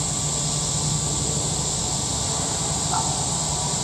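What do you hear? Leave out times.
Steady outdoor background: a continuous low rumble with a high, even insect drone above it, and two faint short chirps far apart.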